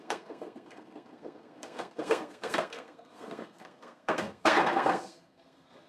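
Action-figure packaging being handled: a cardboard window box and its clear plastic blister tray give a run of taps and clicks, then a loud plastic crackle about four seconds in as the tray is pulled free.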